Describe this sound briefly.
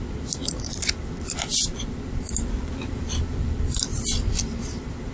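Typing on a computer keyboard with mouse clicks: quick, irregular key clicks, some in short runs.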